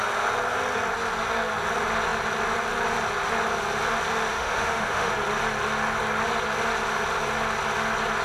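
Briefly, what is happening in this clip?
Quadcopter drone's electric motors and propellers whirring steadily in flight, heard close up from the camera mounted beneath it.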